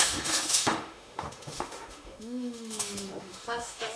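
Metal fork and knife clinking and scraping against a ceramic plate of pasta: a quick run of sharp clinks in the first second, then a few scattered taps.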